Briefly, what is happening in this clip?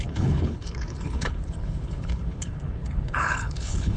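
A boat's engine runs with a steady low hum, while short clicks and crunches come from crab shells being cracked and eaten by hand.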